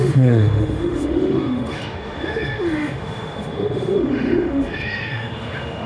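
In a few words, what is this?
pigeon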